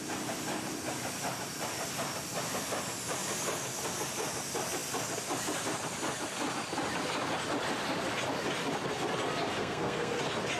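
Steam locomotive passing close with a steady rhythm of exhaust chuffs and steam hissing from its cylinders, then passenger coaches rolling by with the clickety-clack of wheels over rail joints.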